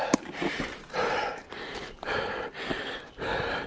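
A man breathing hard in quick, regular in-and-out breaths, winded after a mountain-bike crash. A single sharp click comes about a third of a second in.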